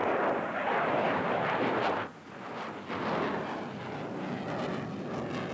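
Sukhoi Su-27's twin jet engines at high power as the fighter climbs steeply away just after take-off: a loud rushing noise that drops sharply about two seconds in, then carries on fainter.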